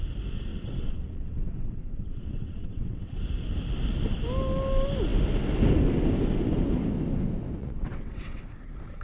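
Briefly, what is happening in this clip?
Wind rushing over the microphone of a camera carried in flight on a tandem paraglider: a loud, low rumble of buffeting that swells and eases in gusts.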